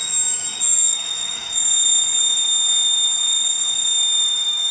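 Group 12 slot car motor running free, a steady high-pitched whine near 3,800 Hz that sinks slowly toward about 3,600 Hz as a Mazzetti Defender 2 chassis is held close to it: the chassis drags the motor's speed down.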